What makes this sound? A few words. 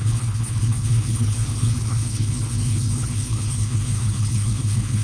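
truck engine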